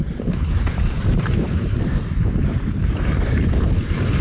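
Enduro motorcycle engine running at low revs while the bike rides down loose rock scree, a steady low rumble mixed with wind buffeting the helmet-camera microphone.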